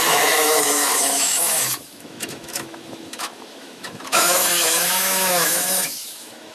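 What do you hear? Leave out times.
Corded reciprocating saw cutting through rusty sheet steel on a 1960 VW Beetle's front apron, in three runs with short pauses between them as the cut is repositioned; the motor's pitch wavers as the blade bites.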